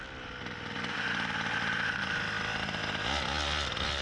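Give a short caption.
Primal RC Raminator large-scale monster truck's two-stroke gas engine heard from on board while driving. It revs up and falls back again and again as the throttle is opened and released.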